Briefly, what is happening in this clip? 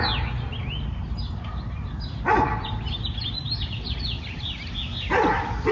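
A dog yipping in short, high calls.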